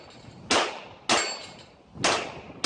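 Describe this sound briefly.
A shot-timer start beep.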